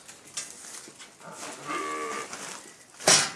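A cow moos once, a short call a little over one and a half seconds in. About a second later there is a single loud, sharp knock, the loudest sound here.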